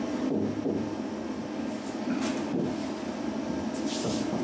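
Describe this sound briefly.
Handwriting on an interactive touchscreen whiteboard: about four soft knocks as the pen lands on the screen, over a steady background hum.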